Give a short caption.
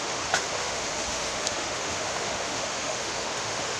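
Steady rushing hiss with a few sharp clicks scattered through it.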